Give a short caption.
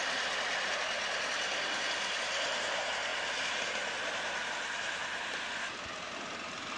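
Miniature ride-on locomotives running past on a ground-level track: a steady mechanical running noise.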